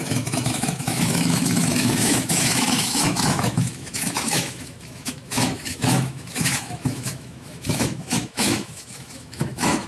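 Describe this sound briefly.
A parcel being torn open by hand: the crinkly white wrapping sheet ripping and rustling and the cardboard box beneath being pulled open, in irregular bursts of tearing and crackling.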